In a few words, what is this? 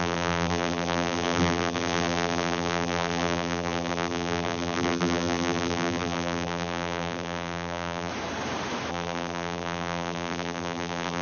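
ocean surf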